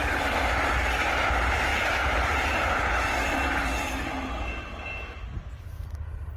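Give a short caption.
A train passing.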